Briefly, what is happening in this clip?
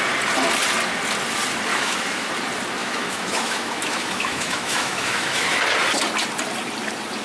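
Water splashing and draining as soaked soybeans are poured from a steel pot into a plastic colander, with scattered clicks and knocks from the beans and metal pot and bowl.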